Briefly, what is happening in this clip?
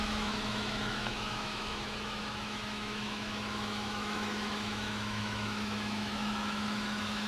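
Handheld leaf blower running steadily with a constant hum under its rushing air.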